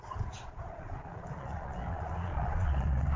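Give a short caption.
Two pit bulls playing chase on grass: the dogs' own sounds as they play, with their paws running over the ground.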